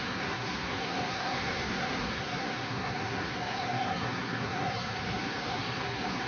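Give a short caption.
Steady hum and hiss with one constant mid-pitched tone.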